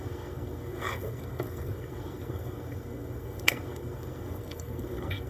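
Hands handling a raw whole chicken while trussing it with kitchen twine: faint wet squishing of the skin and a few small clicks, one sharper than the rest about three and a half seconds in, over a low steady hum.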